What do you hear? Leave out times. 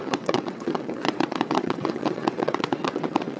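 Fireworks going off.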